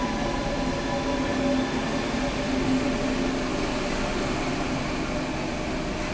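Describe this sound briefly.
Metro train running in the station: a steady rumble with a whine of several steady tones on top.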